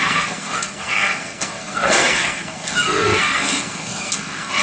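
Chickens clucking faintly and on and off in the background.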